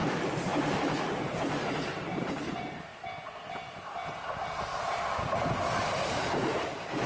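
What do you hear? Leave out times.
An E257-series electric limited express passes close by at speed, its wheels clacking over the rail joints.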